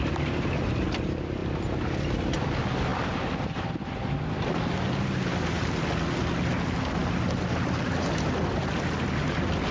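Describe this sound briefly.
An SUV's engine running as the vehicle drives through a shallow stream.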